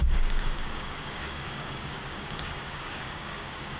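Two computer mouse clicks about two seconds apart, each a quick double tick of press and release, over faint room hiss, after a short low thump at the very start.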